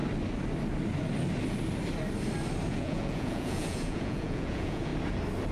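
New York City subway train running, heard from inside the car: a loud, steady rumble of wheels on rail. A faint high wheel squeal comes through around the middle.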